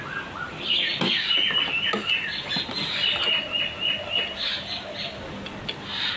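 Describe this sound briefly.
Sharp clicks and taps as a phone circuit board and multimeter test probes are handled on a work table.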